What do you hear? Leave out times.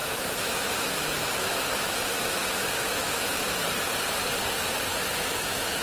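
Steady rush of a mountain stream and waterfall.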